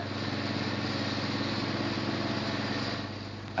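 A motor vehicle engine running steadily, easing off shortly before the end.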